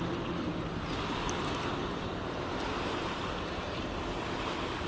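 Steady noise of wind and water around a small fishing boat.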